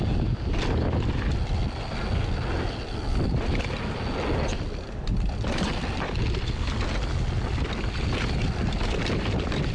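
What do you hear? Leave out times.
Mountain bike ridden fast down a dirt trail, heard from a camera on the rider: heavy wind buffeting on the microphone, tyres rolling over dirt and gravel, and frequent clicks and knocks as the bike rattles over bumps.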